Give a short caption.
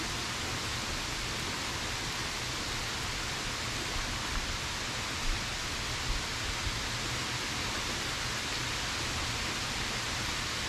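Steady rain falling, an even hiss with a few sharper drop taps standing out.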